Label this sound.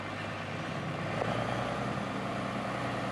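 tractor engine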